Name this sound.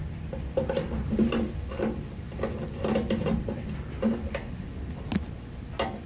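screwdriver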